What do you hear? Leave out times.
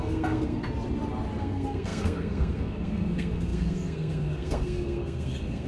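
Keikyu 1000 series train's Toshiba IGBT-VVVF inverter and permanent-magnet motors, heard from inside the car: a whine falling in pitch over the running rumble as the train brakes to a stop at a platform.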